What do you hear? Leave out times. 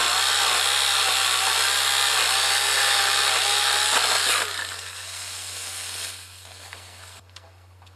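Greenworks 40V cordless electric pole saw running and cutting through queen palm fronds.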